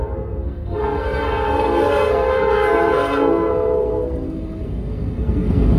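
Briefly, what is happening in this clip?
Diesel freight locomotive's multi-note air horn at a grade crossing.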